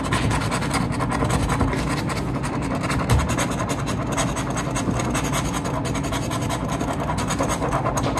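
A coin scratching the coating off a paper scratch-off lottery ticket: steady, rapid back-and-forth scraping strokes, many a second.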